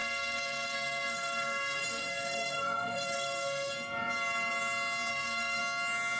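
A horn sounding one long, unwavering blast of two steady notes together for the whole stretch, cutting off at the end.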